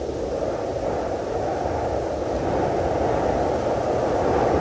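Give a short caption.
Cinematic sound-design rumble for a logo reveal.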